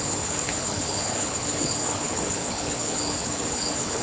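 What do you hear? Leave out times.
Crickets singing at dusk: one holds a continuous high-pitched trill while another chirps in a steady, evenly spaced rhythm.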